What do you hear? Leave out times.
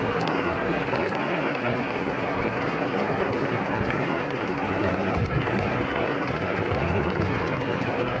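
Floodwater rushing and churning along a flooded street, a steady noise with no letup.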